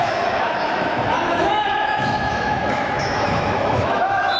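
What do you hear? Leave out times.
Players shouting to each other across a reverberant sports hall during futsal play, with the ball being kicked and bouncing on the hard indoor court.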